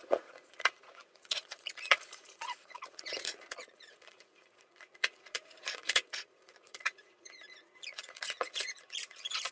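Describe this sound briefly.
Irregular clicks and scrapes of hard plastic parts and small screws as a Roomba robot vacuum's wheel module is unscrewed and taken apart with a screwdriver, with pieces set down in a plastic bin.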